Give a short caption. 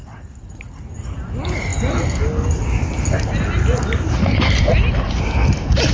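Two dogs, a husky and a short-coated red dog, play-wrestling: scuffling with short low play growls.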